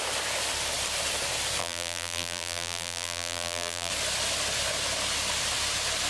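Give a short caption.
International MaxxForce DT inline-six diesel engine running steadily with the PTO water pump engaged, under an even hiss of water spraying from the truck's spray heads and spray bar.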